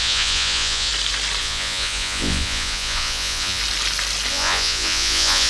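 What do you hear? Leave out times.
Batter-coated chicken wings deep-frying in hot oil in a pan: a steady sizzle.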